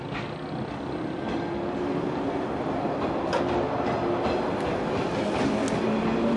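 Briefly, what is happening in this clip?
JR West 103 series electric train standing with a steady hum.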